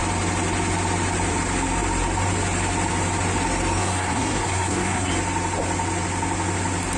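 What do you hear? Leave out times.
JCB 3DX backhoe loader's four-cylinder diesel engine running steadily while the backhoe arm digs and scoops sand.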